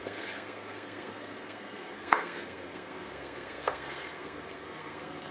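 Kitchen knife slicing carrots on the bias on a wooden cutting board: two sharp knocks of the blade meeting the board, about two and three and a half seconds in, over a steady faint hum.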